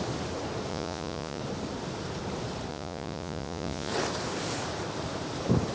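Rough surf breaking and spraying around a motor yacht's hull, with wind rushing on the microphone. A louder rush of spray comes about three and a half seconds in, and a short thump comes near the end.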